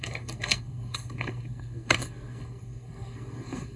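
Handling noise: scattered light clicks and taps, with one sharper click about two seconds in, over a faint steady hum.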